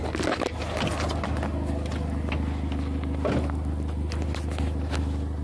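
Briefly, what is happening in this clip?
Honda CR-V engine running with a steady low hum.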